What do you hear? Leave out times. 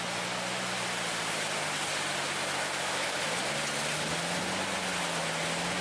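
Four-wheel-drive ute engine running under load in deep soft sand.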